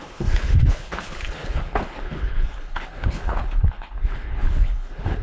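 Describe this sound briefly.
Boots and hands scrambling over rough rock, with irregular scuffs, scrapes and small clicks of footfalls.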